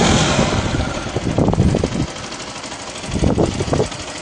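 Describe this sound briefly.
Zontes GK 125's single-cylinder engine revved in neutral.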